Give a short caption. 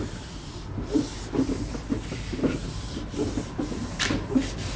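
Hands rubbing and pressing a sheet of paper down onto a paint-covered gel printing plate: a soft, uneven dry rubbing and rustle of palms on paper.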